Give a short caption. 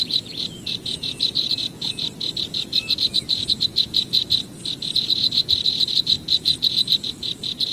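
Insects trilling.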